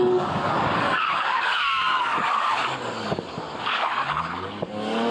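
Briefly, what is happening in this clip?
BMW E36 320i rally car's straight-six engine revving hard. Its pitch climbs through each gear and drops at every upshift, heard over three separate passes.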